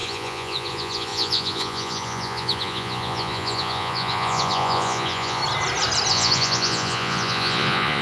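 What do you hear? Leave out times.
Wild songbirds chirping and singing in the open.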